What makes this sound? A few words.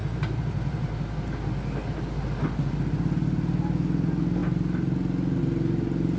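excavator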